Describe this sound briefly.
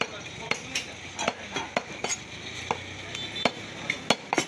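Cleavers striking wooden chopping blocks at a butcher's stall.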